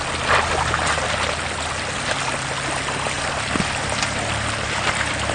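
3rd gen Toyota 4Runner's engine running at low, steady revs while crawling an icy, snow-covered rock section, under a steady rushing hiss from the tyres in the snow and scattered small crunches and knocks.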